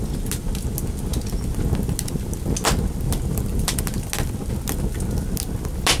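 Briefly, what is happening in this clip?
Wood logs burning in a fireplace, crackling with irregular sharp pops and snaps over a steady low rumble of flame.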